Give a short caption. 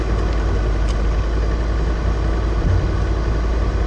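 Off-road SUV driving along a rough dirt forest track: steady engine and tyre rumble, heavy in the low end, with the odd small knock from the track.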